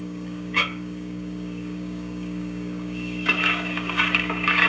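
Steady low electrical hum on the recording, with a short click about a second in and faint, indistinct scattered noise from about three and a half seconds on.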